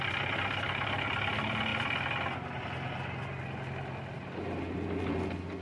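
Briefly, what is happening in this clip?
Diesel engine of a crawler sideboom pipelayer running steadily.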